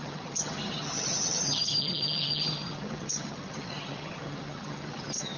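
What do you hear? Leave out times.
Birds chirping.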